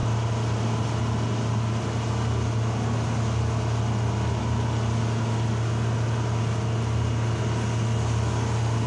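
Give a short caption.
Tour boat's engine running at a steady speed, an even loud drone with a strong low hum, heard from on board while the boat cruises.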